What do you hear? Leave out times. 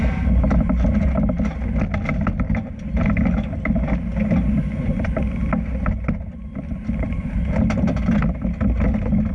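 Pierce tiller ladder truck under way, heard from its rear tiller cab: a steady heavy low rumble of engine and road, with frequent rattles and knocks of the cab and equipment.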